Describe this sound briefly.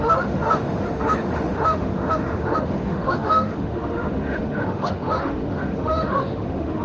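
Geese honking.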